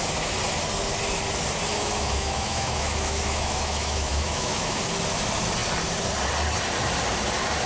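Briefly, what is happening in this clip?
High-pressure washer running, its water jet spraying with a steady hiss over the low drone of its pump motor.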